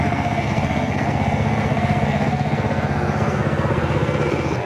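A small engine running steadily with an even, rapid beat.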